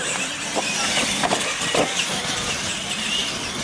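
Radio-controlled monster trucks racing on a dirt track, their motors whining and wavering in pitch, with scattered short knocks and clatters as they run over the course.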